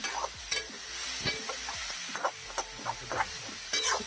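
Chicken pieces frying in oil in a metal wok during the bhuna stage with spices: a steady sizzle, with a metal spatula scraping and knocking against the pan in irregular strokes as the meat is stirred.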